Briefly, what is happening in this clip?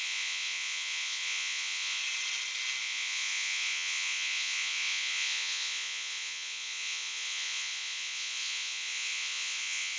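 Angle grinder cutting into a metal bicycle frame: the disc grinding on the metal gives a steady high-pitched hiss over the motor's whine, starting suddenly and dipping slightly now and then as the pressure changes.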